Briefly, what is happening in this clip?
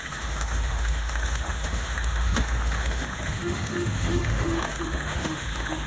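Asian elephants wading in a pond, the water sloshing and trickling around them.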